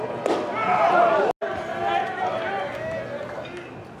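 A pitched baseball smacks into the catcher's mitt about half a second in, followed by shouting voices; the sound drops out for an instant at about one and a half seconds, then voices chatter more quietly.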